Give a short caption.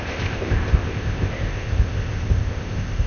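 Intamin hyper coaster train being hauled up a steep chain lift hill: the lift chain and train give a steady low rumble with irregular low knocks.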